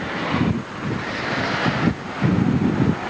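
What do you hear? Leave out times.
Gusty wind buffeting an outdoor camcorder microphone, a rushing noise that keeps swelling and dipping.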